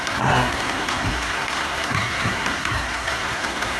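Model freight train rolling past on its track: a faint steady crackly rumble with irregular light clicks of the wheels over the rails. A short louder sound about half a second in.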